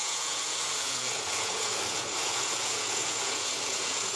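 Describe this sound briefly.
Countertop blender switched on and running steadily as it purées chunks of fresh tomato into sauce.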